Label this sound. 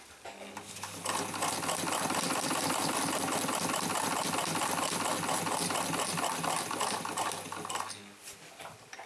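sewing machine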